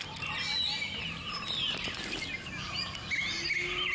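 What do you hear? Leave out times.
Many wild birds chirping and whistling over one another in a continuous chorus of short, overlapping calls.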